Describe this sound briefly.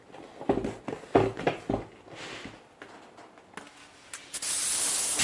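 Two long hissing sprays from an aerosol can.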